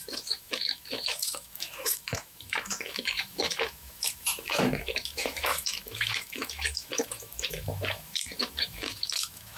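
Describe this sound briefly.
Close-miked wet chewing and slurping of creamy fettuccine alfredo, with many quick, sticky mouth clicks and smacks.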